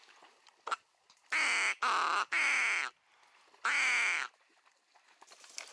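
Four loud, raspy duck quacks: three in quick succession about one and a half seconds in, then a fourth a second later, with a short click just before them.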